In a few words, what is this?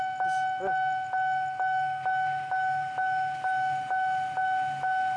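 crossing bell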